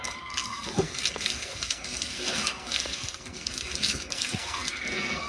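Light rustling and crinkling of hanging streamers brushing past, with a faint whine that comes twice and drops off.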